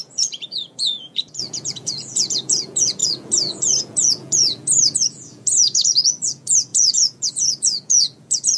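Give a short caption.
White-eye (pleci) singing.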